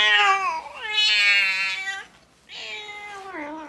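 A cat meowing three times in long, drawn-out calls. The first is loud and falls in pitch, the second is the longest and holds steady, and the third is quieter and drops at the end.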